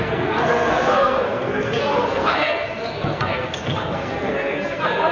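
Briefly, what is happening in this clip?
Indoor futsal play in a large, echoing sports hall: indistinct players' shouts and calls, with repeated knocks of the ball being kicked and bouncing on the wooden floor.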